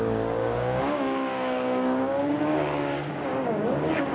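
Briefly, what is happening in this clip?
Legends race cars running, their engines revving up and down over and over as they are driven hard, with some tyre squeal.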